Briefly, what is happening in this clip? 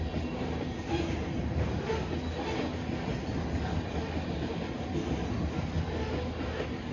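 Covered hopper cars of a freight train rolling past: a steady noise of steel wheels on rail, with the clickety-clack of wheels running over rail joints.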